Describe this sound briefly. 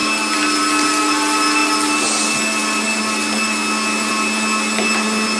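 Electric meat grinder running with a steady hum, mincing raw carrot pressed down its feed tube with the pusher and forced through the medium plate.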